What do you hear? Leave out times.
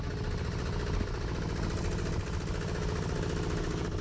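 A two-wheel walking tractor's single-cylinder diesel engine runs steadily under load with a loud, knocking chug while it pulls a loaded trailer over a rough dirt track.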